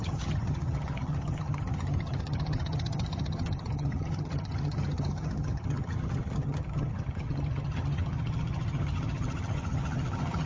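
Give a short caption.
Long-tail boat's inboard engine running with a fast, even low thumping.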